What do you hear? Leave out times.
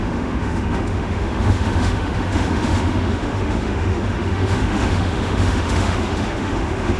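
Loaded BOMN flat wagons of a freight train rolling past close by: a steady rumble of wheels on rail with irregular clacks as the wheels cross rail joints.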